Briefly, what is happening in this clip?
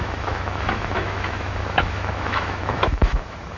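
A few scattered knocks and clicks of a door and footsteps as men hurry out of a room. Under them runs the steady low hum of an old film soundtrack.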